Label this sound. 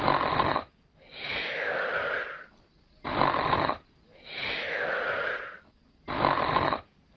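snoring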